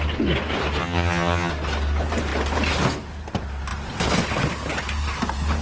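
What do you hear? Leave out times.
Scrap metal being pulled off a trailer and tossed onto a scrap-yard pile.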